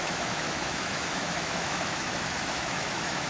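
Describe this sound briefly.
Small rocky forest stream running steadily, water splashing down short cascades between boulders.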